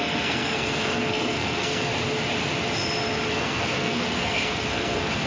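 Amritsar–Howrah Mail express train's coaches running past a station platform: a loud, steady rumble and rattle of wheels on the track, with a faint steady whine over it.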